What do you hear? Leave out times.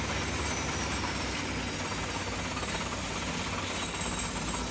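Heavy truck's diesel engine running steadily under way, a loud low drone with road and cab noise over it.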